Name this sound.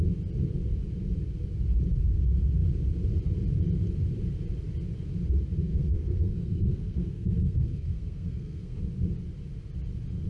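thunder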